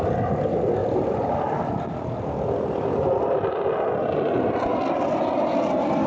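Fighter jet flying overhead. Its engine noise is a loud, steady rush.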